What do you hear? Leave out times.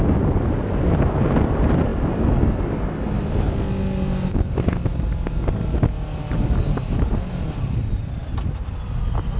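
Kawasaki sport motorcycle engine running under way, with wind buffeting the helmet-mounted microphone.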